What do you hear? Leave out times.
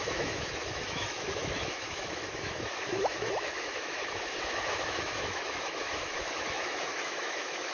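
Small sea waves lapping and sloshing in shallow water at the shoreline.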